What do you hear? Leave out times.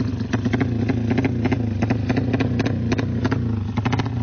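Freshly built drag-race motorcycle engine running loud and steady, held at idle with small changes in pitch while it is being set up.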